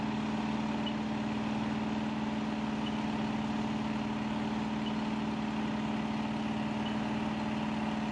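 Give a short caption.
Fire engine's diesel engine running steadily, a constant drone that holds one pitch throughout.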